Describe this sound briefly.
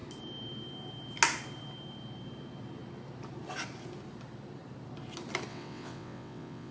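Hard plastic housing of a Presto Pizzazz Plus rotating pizza oven being handled and turned over: about five light clicks and knocks.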